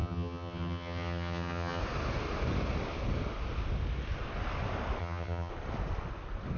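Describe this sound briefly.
Gulf of Mexico waves breaking and washing up the beach in swells.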